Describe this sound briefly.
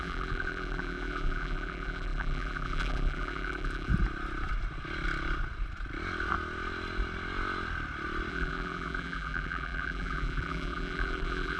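Honda CRF250X dirt bike's single-cylinder four-stroke engine running at trail speed, its pitch rising and falling as the throttle is opened and eased off. The bike rattles over the rough track and brush scrapes along it.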